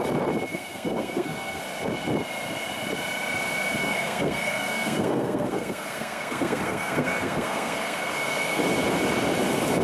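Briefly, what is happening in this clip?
Truck-mounted road sweeper running as it cleans the road surface: a steady high-pitched whine over a loud rushing noise.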